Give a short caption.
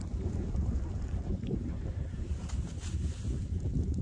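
Wind buffeting the phone's microphone: an uneven low rumble that fluctuates in level throughout.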